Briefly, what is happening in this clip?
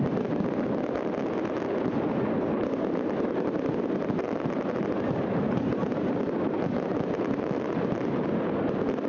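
Castillo aerial fireworks display: many shells bursting and crackling at once in a dense, unbroken barrage with no pauses.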